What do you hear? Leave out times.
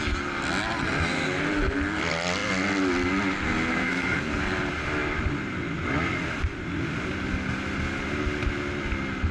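250 cc motocross bike engine revving hard under race throttle, its pitch climbing and dropping again and again through the gears, with wind rush on the microphone.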